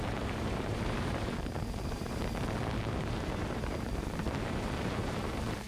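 Quadcopter drone's motors and propellers whirring with a steady hum, heard through its own onboard camera, with wind buffeting the microphone as it comes down to land.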